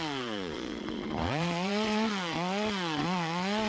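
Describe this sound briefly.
Stihl MS 193 two-stroke chainsaw cutting through small trees and branches.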